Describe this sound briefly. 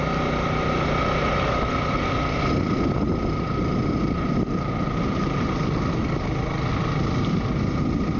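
Motorcycle engine running at a steady cruise with a steady whine, heard over wind at a helmet-mounted microphone.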